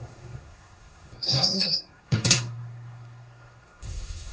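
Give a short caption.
Sheet-metal oven door of a wood-burning stove and a metal baking tray being handled: a few loud metal clanks and scrapes with ringing.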